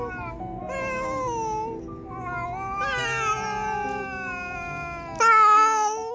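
Domestic cat yowling at another cat: drawn-out, wavering threat calls that bend up and down in pitch, with a louder, sharper yowl about five and a half seconds in.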